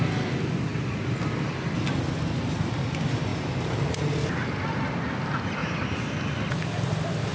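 Busy roadside street ambience: a steady hum of passing traffic, with a few sharp clicks of metal tongs against a charcoal grill.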